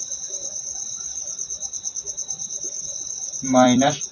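Continuous high-pitched, fast-pulsing insect trill in the background, with a faint steady whine just below it. A man's voice speaks briefly about three and a half seconds in.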